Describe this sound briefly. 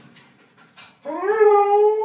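Siberian husky in a metal wire crate: clinking and rattling from the crate.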